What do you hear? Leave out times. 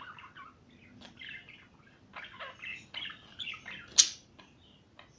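Two small caged pet parrots chirping and twittering in many short scattered calls, with a few loud shrill calls standing out.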